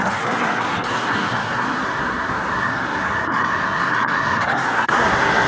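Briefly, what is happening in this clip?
Street traffic: city buses and cars passing, a steady mix of engine hum and tyre noise.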